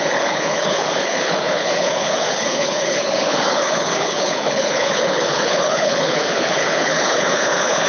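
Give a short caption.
Kranzle 1122TST electric pressure washer spraying steadily through a foam cannon, a loud, even hiss of the water jet.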